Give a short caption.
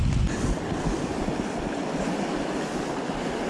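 Shallow rocky river running, a steady rush of water.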